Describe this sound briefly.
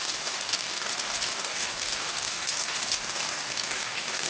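Steady rain falling on a puddle: a constant even hiss dotted with many small, sharp drop splashes.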